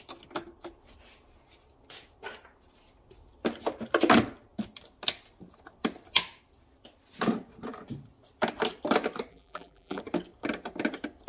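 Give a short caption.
Irregular clicks, knocks and rattles of gloved hands working on plastic engine-bay parts and tools.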